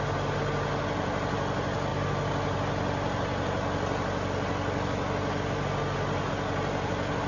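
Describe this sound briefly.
Kubota M6040SU tractor's diesel engine running steadily under load as it pulls a disc harrow through a wet paddy field.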